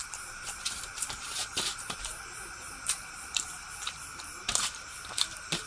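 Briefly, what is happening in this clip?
Close-miked eating sounds: chewing with frequent short mouth clicks and smacks, and fingers mixing rice against a steel plate. A steady faint high whine runs underneath.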